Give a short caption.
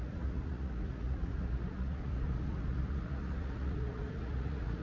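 City street traffic: a steady low rumble of vehicles.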